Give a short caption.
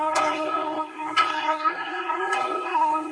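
The largest bell of a three-bell E-flat peal, cast by G. B. De Poli in 1922, swung in the Friulian style.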